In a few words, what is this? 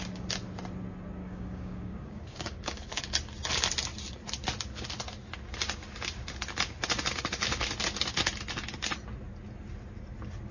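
bonito flakes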